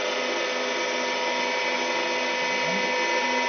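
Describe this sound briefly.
Spindle of a DIY CNC lathe running steadily at speed in a cold run, with no cut being made: a steady motor whine made of several tones.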